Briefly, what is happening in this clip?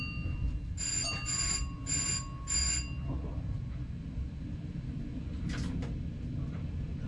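Passenger train running, heard from the driver's cab: a steady low rumble with occasional sharp clacks.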